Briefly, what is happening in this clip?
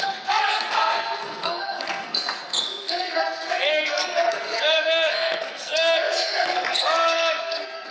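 Basketball game on a hardwood gym floor: the ball bouncing, sneakers squeaking in short high chirps, and players and spectators calling out, all echoing in the large hall.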